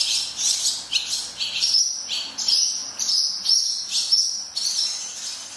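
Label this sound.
barn swallow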